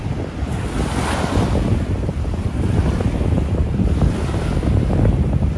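Small ocean shore-break waves breaking and washing up the beach, with a surge of hiss about a second in and a weaker one later. Wind buffets the microphone with a steady low rumble underneath.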